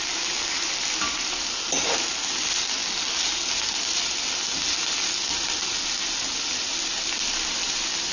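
Chopped onions, garlic and green chillies sizzling in hot oil in a wok-style kadai, with a metal spoon scraping and knocking against the pan as they are stirred. The loudest knock comes about two seconds in.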